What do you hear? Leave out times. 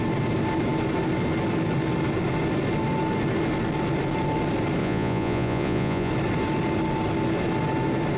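Boeing 777-300ER's GE90 turbofan engines at takeoff thrust, heard from inside the cabin: a loud, steady rush of engine and airflow noise with a steady whine held throughout. This covers the takeoff roll, rotation and initial climb.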